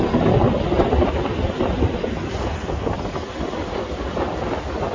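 Wind buffeting the phone's microphone over the rumble of a moving vehicle on the road, a steady low noise that eases slightly about halfway through.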